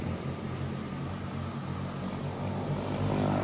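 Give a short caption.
Pack of quarter midget race cars with single-cylinder Briggs & Stratton Animal engines running around a small oval.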